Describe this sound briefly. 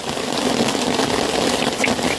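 Bottle lamb sucking milk from a feeding-bottle teat, a steady wet slurping crackle.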